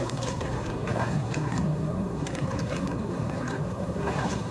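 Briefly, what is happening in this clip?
A steady low hum runs underneath.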